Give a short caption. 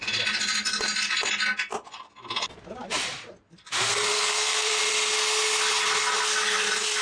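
Power drill boring into a broken steel bolt in a scooter's engine casing: a steady motor whine with a grinding hiss.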